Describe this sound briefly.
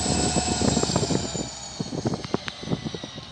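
Two EMD SD40-2 diesel locomotives running light pass close by.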